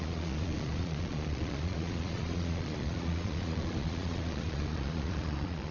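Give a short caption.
Loud steady roar of Niagara Falls' falling water, with wind buffeting the microphone.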